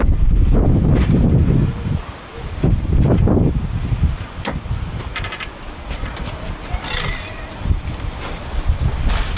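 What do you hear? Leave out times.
Bricklaying work: scattered knocks and clicks of bricks being set and a steel trowel tapping and scraping, over an uneven low rumble.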